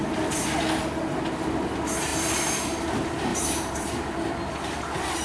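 Sri Lanka Railways Class S8 diesel multiple unit pulling away. Its engines run with a steady drone while the wheels squeal in several short high bursts as the train takes the curve out of the station.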